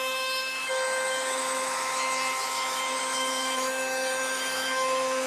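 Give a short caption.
DeWalt DW621 plunge router running at speed with a steady whine, its bearing-guided ogee bit cutting a profile along the edge of a wooden frame.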